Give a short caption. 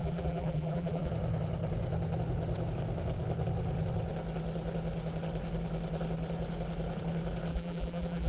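Outboard engine of a tunnel-hull racing powerboat running at speed.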